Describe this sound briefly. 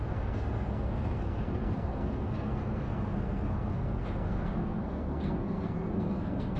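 Steady rumble of a container semi-truck on the move at close range: its diesel engine and heavy tyres running together with road noise.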